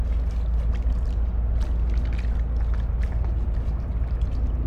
place revisited on a Saturday afternoon in winter. Coal frighters at work, a woodpecker in the tree, gentle waves of the river Spree.
(SD702, MKH8020)
14 January 2017, 13:40